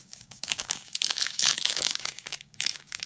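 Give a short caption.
Foil trading-card pack wrapper crinkling and tearing as it is ripped open by hand.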